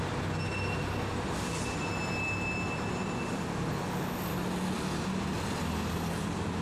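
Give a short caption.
Steady city road traffic noise, with vehicle engines running throughout.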